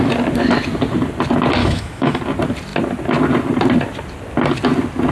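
Slime squished and stretched between the fingers, making irregular sticky clicks and pops, the loudest about two seconds in.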